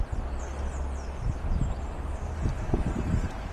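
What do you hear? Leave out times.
City street ambience: car traffic going by and gusts of wind rumbling on the microphone.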